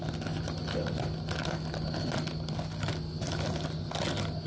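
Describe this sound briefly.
Plastic packaging crinkling and crackling in the hands: a printed plastic pouch and a clear plastic bag being opened and handled, with irregular crackles throughout.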